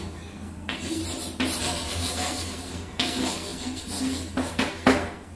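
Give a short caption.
Chalk scraping and tapping on a chalkboard as words are written out in a run of short strokes with a few sharper taps, over a steady low hum.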